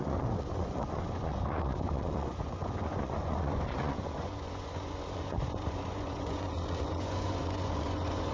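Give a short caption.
Motorcycle engine running steadily while riding, with wind rushing on the microphone.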